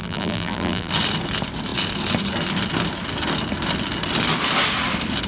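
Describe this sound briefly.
Wire shopping cart rolling across a hard store floor, rattling steadily, with footsteps and scattered sharper knocks.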